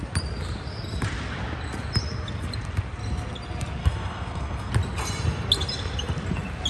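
Basketballs bouncing on a hardwood gym floor, with scattered short high squeaks of sneakers on the court.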